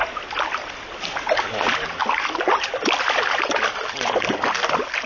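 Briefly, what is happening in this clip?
Water splashing in quick irregular bursts: a hooked rainbow trout thrashing at the surface as it is brought in to the net.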